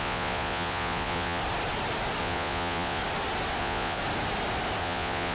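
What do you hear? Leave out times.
Stadium crowd roaring after a goal: a steady, even wall of noise with no rise or fall.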